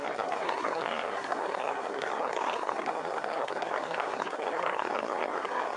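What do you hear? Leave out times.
Steady rushing noise of a car driving on a wet road in the rain, picked up by a camera mounted outside the car, with wind on the microphone and many small ticks.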